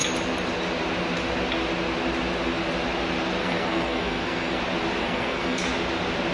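A steady machine hum with a few light clicks and knocks as an oil funnel and parts are handled.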